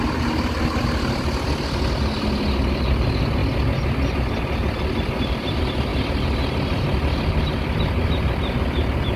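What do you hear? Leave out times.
Steady city street traffic: car and truck engines running and passing.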